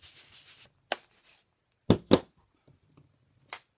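A rubber stamp being rubbed clean with quick back-and-forth rasping strokes for about the first second. Then come four sharp knocks, the loudest two close together about two seconds in.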